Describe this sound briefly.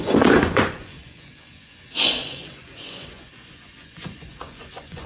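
A rolled foam yoga mat being unrolled and flopped onto a wooden floor: a few thuds with rustling.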